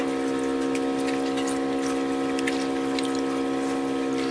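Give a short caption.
Wet cassava slices being turned by hand in a plastic basket over a bucket of rinse water: water dripping and slices clicking together, over a steady hum.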